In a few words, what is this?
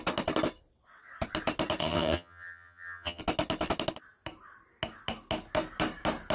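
carving chisel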